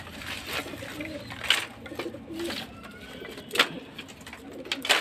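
Pigeons cooing softly now and then, mixed with several sharp knocks or slaps, the loudest about one and a half and three and a half seconds in.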